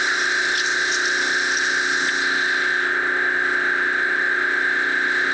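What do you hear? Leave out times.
A 3100 PSI pressure washer running steadily, its zero-tip straight stream jetting into soil to cut a trench.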